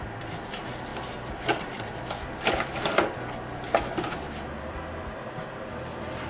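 The rusty steel screw of a leg vise knocking and scraping against a cut-open plastic bottle as it is wiped with a rag: a few sharp knocks between about one and a half and three and a half seconds in, with rubbing between them.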